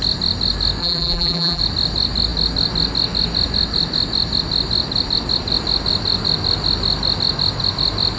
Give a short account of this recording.
In the park, Sound of insects, Zoom H2n MS+XY